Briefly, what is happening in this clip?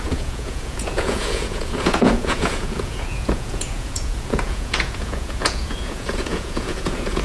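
Scattered small clicks, knocks and rustles of hands fitting a plastic trunk liner and wiring inside a motorcycle's hard trunk, over a low steady hum.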